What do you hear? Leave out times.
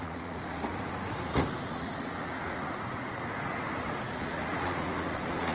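Street traffic noise of cars driving by on the road.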